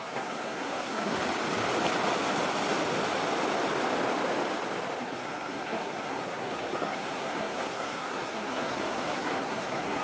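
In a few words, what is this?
waves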